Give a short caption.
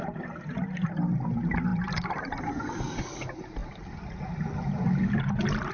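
Scuba diver breathing through a regulator underwater.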